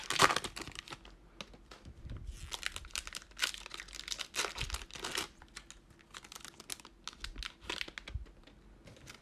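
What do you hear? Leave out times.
Plastic wrapper of a 2020 Panini Mosaic football cello pack being torn open and crumpled: a long, irregular run of crinkles and crackles that comes and goes in handfuls.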